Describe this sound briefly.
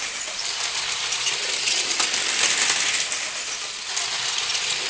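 LEGO train running on plastic track, its small motor and wheels giving a steady rattling run with clicks over the rail joints.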